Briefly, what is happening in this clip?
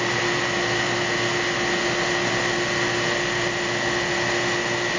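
CNC cylindrical grinder running steadily while straight-grinding a metal shaft between centres: a constant machine hum with a steady whine from the spinning grinding wheel and motors.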